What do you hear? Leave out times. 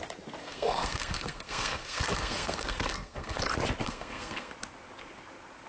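Scuffle of two cats fighting on a bed and being pulled apart by hand.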